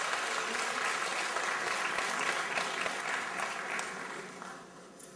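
Audience applauding, a dense patter of clapping that dies away over the last second or so.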